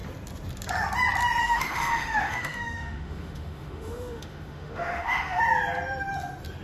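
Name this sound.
rooster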